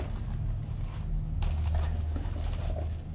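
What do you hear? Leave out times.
Tissue paper rustling and crinkling as sandals are unwrapped and lifted out of a cardboard shoebox, with small taps and clicks of handling, over a low steady hum.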